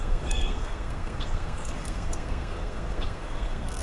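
Small birds chirping in short calls, some with quick downward slurs, scattered over a steady low rumble. A brief hiss comes near the end.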